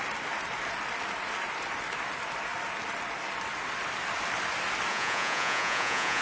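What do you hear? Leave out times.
Large concert-hall audience applauding steadily.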